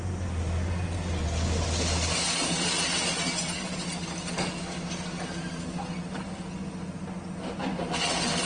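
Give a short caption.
Demolition excavator engine running steadily while broken concrete rubble clatters and crashes as its long-reach arm works the pile. Several sharp knocks come through.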